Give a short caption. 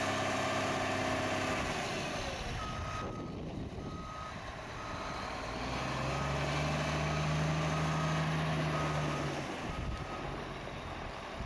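Caterpillar 160H motor grader's diesel engine running as the machine is driven about, its revs rising and falling.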